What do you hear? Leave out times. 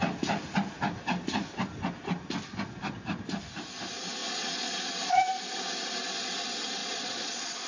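Steam locomotive exhaust beats as a train pulls away.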